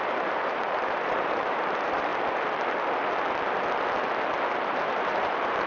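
Loud, steady rush of airflow and motor-propeller noise from a small fixed-wing UAV in flight, picked up by its onboard camera's microphone.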